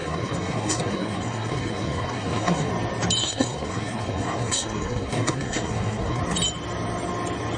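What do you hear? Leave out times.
Hydraulic briquetting press for metal shavings running, with a steady hum from its hydraulic pump unit.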